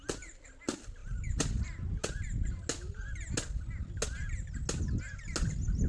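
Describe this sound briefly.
Wooden stick beating a sack of harvested green grams (mung beans) to thresh the pods.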